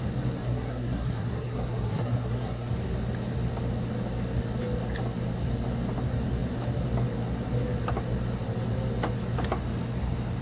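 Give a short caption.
A steady low hum.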